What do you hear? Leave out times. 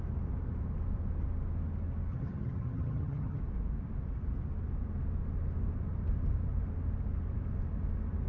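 Steady low rumble of a vehicle in motion.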